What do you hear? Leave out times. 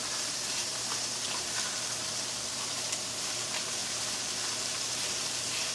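Filet mignon steaks and lamb chops sizzling steadily as they sear in two cast-iron skillets, with a few small pops and crackles.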